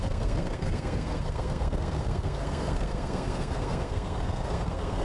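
TVS Apache RTR 160's single-cylinder engine and wind rush at highway speed, the engine note slowly dropping as the rider rolls off the throttle from about 100 km/h.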